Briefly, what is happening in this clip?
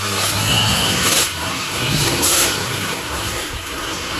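Stihl gas string trimmer running and being throttled up and down as it cuts grass along a wall.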